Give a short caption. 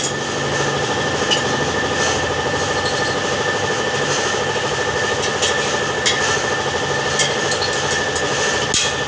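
Scattered light taps and clicks of hand tools working on a dented motorcycle wheel rim, over a steady background hum.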